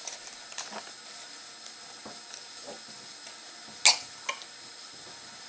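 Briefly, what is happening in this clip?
Kitchenware being handled in a small room.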